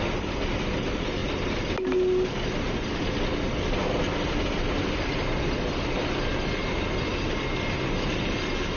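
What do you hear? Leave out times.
Truck cab interior noise while driving: the truck's engine and road noise with cab rattle, loud and constant.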